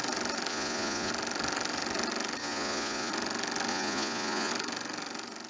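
A motorcycle engine running steadily with a fast, even pulse, fading out over the last second.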